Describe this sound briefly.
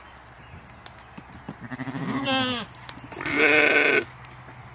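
Sheep and goats bleating, about six separate calls, some short and some drawn out.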